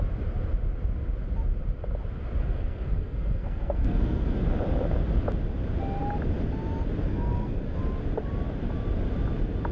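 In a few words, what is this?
wind, variometer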